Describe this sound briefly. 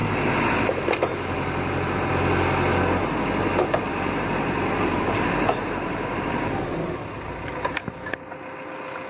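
Caterpillar 420E backhoe loader's diesel engine idling, with a few sharp knocks.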